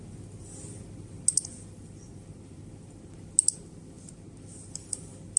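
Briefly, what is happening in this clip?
Computer mouse clicking.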